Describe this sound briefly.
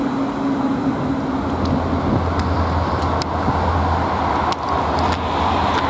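CFR class 41 electric locomotive drawing a passenger train slowly over the station points, with a steady low hum from its motors and blowers.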